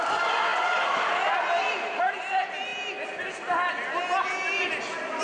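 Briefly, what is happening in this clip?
Many voices from the crowd and the fighters' corners calling out at once in a large hall, no one voice clear, with a few thuds of the grappling fighters hitting the mat.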